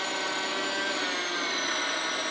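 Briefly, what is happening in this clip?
Electric food processor running with its grater disc, shredding raw potato pushed down the feed tube.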